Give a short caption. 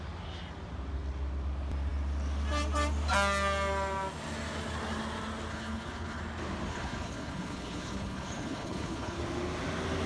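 Diesel engines of heavy trucks passing on a busy road, among them a concrete pump truck and Kenworth and Peterbilt multi-axle dump trucks.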